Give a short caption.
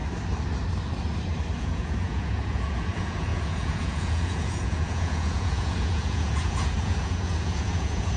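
Double-stack intermodal freight cars rolling past, a steady low rumble of steel wheels on rail.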